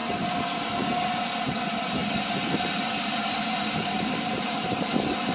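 Go-kart engines running steadily on a track: a continuous engine drone with a held high tone.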